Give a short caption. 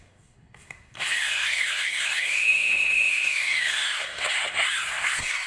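Electric drill boring into a wooden post with a long bit.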